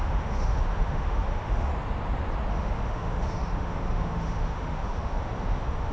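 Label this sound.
bird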